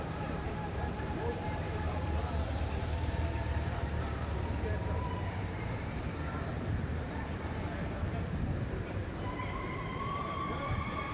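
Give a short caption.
Motorcade vehicles passing close by, engines running with a low rumble.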